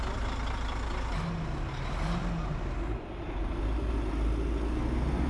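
A heavy diesel engine running steadily, loud and low-pitched, with a brief drop in level about halfway through.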